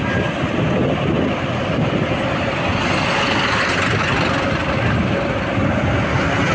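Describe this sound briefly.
Steady rumble of a vehicle in motion on a road: engine running, with road noise and wind buffeting the microphone.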